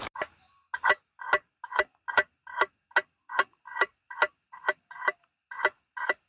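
A knife chopping garlic cloves on the lid of a metal mess tin, a steady series of about fourteen sharp, briefly ringing taps at roughly two and a half a second.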